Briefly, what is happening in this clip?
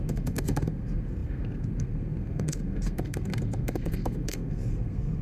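Typing on a computer keyboard.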